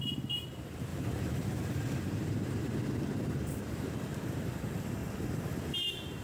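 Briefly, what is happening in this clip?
Motorcycle engine running as the bike rides slowly through traffic, with steady road noise.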